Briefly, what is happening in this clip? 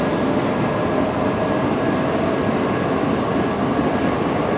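E6 series Super Komachi shinkansen standing at the platform with its onboard equipment running: a steady hum and hiss, with a constant high tone and a whine that slowly rises in pitch.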